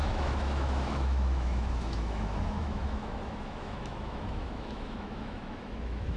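Wind buffeting the microphone of a camera carried on a moving bicycle, with rushing road noise underneath. It is a heavy low rumble, strongest for the first three seconds, then easing.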